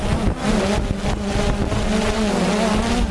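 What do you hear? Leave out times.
DJI Phantom 2 quadcopter's electric motors and propellers buzzing in flight, a steady hum whose pitch wavers slightly as the motors adjust speed.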